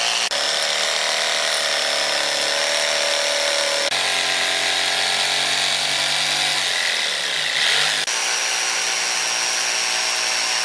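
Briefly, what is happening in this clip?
Electric angle grinder with a sanding disc grinding a steel knife blade, its pitch wavering as the load changes.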